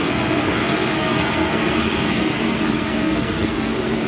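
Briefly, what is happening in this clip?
CNC lathe running with its spindle turning.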